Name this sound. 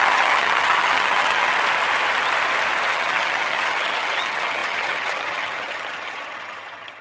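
applause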